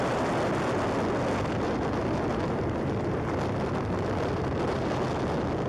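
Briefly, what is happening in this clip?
Motorcycles riding at highway speed, recorded from a moving bike: a steady rush of wind on the microphone over the running engines and exhaust.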